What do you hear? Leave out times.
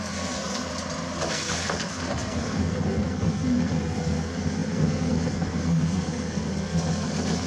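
Komatsu PC200-6 excavator's diesel engine running steadily under hydraulic load, with several short crunches and cracks as broken concrete and rebar are scraped and moved.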